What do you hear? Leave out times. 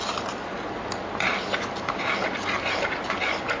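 A spoon stirring thick barley porridge in a stainless-steel electric pot, a steady run of small scrapes and clicks against the metal.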